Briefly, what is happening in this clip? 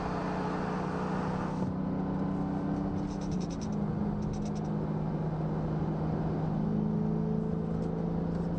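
Dodge Charger Scat Pack's 392 (6.4 L) Hemi V8 exhaust heard through an open window, the revs climbing and falling in steps as it accelerates through the gears.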